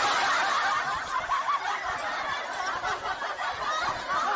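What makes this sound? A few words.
laughter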